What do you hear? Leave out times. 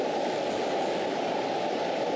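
Fast river water rushing over a rocky riffle: a steady, even rush with no breaks.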